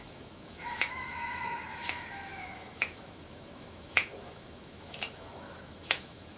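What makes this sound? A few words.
finger joints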